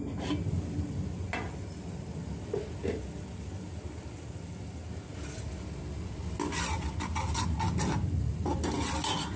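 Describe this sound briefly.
A metal spoon stirring onion-and-tomato masala frying in an aluminium pot: steady sizzling.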